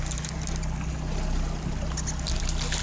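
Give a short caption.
Boat's outboard motor running steadily at low trolling speed, a low even hum, with water lapping against the hull.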